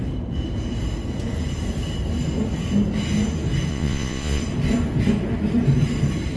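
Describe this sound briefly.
Melbourne Metro electric suburban train running with a steady rumble, heard from inside the carriage.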